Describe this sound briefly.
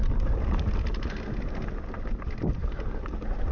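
Wind rumbling on the microphone while a mountain bike is ridden over a trail.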